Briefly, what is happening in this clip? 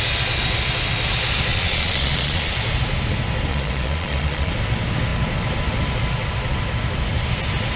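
Compressed air hissing out of the open front angle cock of the LORAM maintenance-of-way locomotive as its brake pipe is vented during an air-brake check.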